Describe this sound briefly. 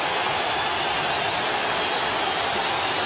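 Football stadium crowd noise: a steady roar with shouts and voices rising and falling over it, and a few sharp claps or knocks.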